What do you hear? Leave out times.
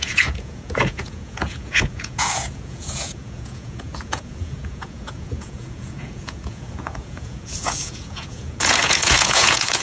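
Plastic packaging handled by hand.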